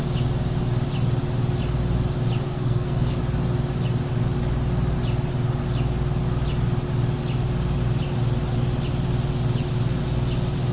08.31 12:45min. nature, locusts, factory & 6 air conditioners (roland: edirol r-09)
PA, USA